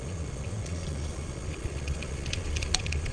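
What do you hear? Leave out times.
Light scattered clicks and ticks of a fishing reel being handled and cranked on a lure retrieve.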